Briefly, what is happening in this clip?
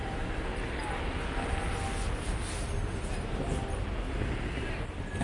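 City street ambience: a steady low rumble of road traffic with faint voices of passersby.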